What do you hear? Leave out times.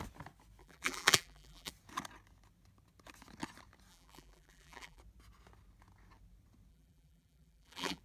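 Paper and packaging being handled and torn open: irregular bursts of rustling, tearing and sharp crisp clicks, with quiet gaps between.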